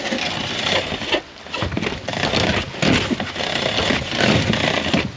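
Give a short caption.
Black corrugated plastic drainage pipe being handled and fed along by hand.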